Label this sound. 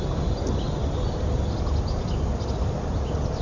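bald eagle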